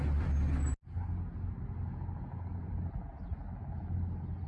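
Fire engine's engine running as the truck drives past, a loud steady low rumble that cuts off abruptly about a second in. A quieter steady low rumble follows.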